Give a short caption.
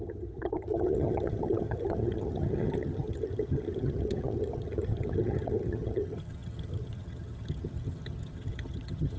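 Underwater reef ambience heard through an action camera's waterproof housing: a steady low rush with scattered faint crackling clicks.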